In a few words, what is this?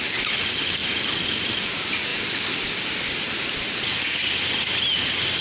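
bird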